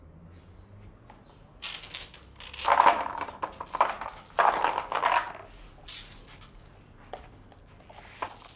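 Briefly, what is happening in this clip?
A broom sweeping broken glass into a plastic dustpan: shards clink, tinkle and scrape in irregular strokes.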